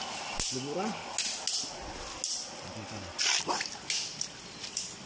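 Dry sticks cracking and snapping as they are gathered and broken by hand: about five sharp cracks over three and a half seconds, the loudest about half a second in.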